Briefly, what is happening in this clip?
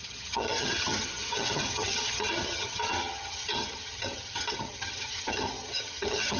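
Chopped onion and carrot sizzling in melted butter in a stainless steel pot while a metal spoon stirs them, scraping and clinking against the pot.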